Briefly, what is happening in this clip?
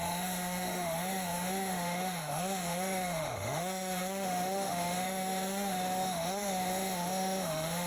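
Chainsaw at full throttle ripping lengthwise along a large log.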